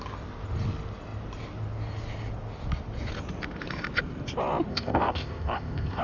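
Three or four short, rough animal calls in quick succession about four and a half seconds in, over a steady low hum and scattered light clicks.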